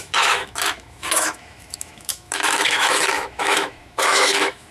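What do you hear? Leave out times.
Loose plastic pieces of a YJ Axis Cube clattering and clicking against one another and the desk as they are picked up, sorted and set down, in bursts with short quieter gaps.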